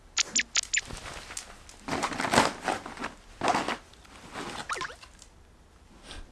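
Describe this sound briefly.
Border collies nosing and rummaging in a canvas tote bag: rustling and crinkling of the bag and what is inside it.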